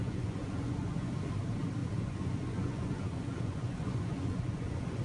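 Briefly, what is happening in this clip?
Steady low background hum, a constant rumble without any tune, as picked up by a phone's microphone.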